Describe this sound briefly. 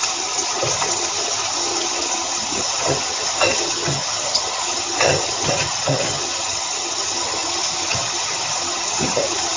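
Sliced onions sizzling in hot oil in a non-stick wok, with a wooden spatula scraping and knocking against the pan as they are stirred.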